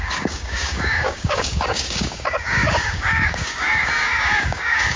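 A chicken held by its legs and wings calling repeatedly in distress, a run of calls starting about one and a half seconds in, over the thud of footsteps on a dirt path.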